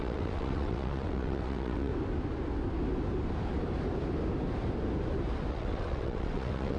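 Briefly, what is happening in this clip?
Jeep Rubicon driving at steady speed: constant wind rush and road noise, with wind buffeting the microphone.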